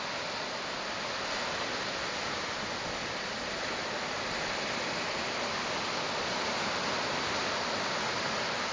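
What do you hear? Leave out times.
Ocean surf: a steady wash of waves breaking and rolling in.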